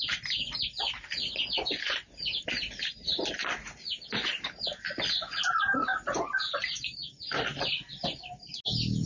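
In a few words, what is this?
birds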